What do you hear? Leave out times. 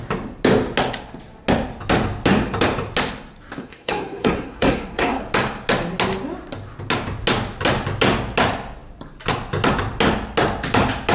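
Carving chisel driven into a wooden chair leg by a mallet.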